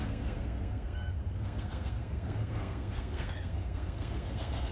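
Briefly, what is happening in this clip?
Norfolk Southern double-stack intermodal freight train's well cars rolling past close by: a steady heavy rumble of steel wheels on rail, with irregular clacks as the wheels cross rail joints.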